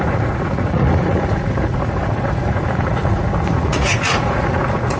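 Saucepan of green beans at a rolling boil, bubbling steadily. A dull knock about a second in, and a quick clatter of three or four sharp clicks about four seconds in, the loudest sound.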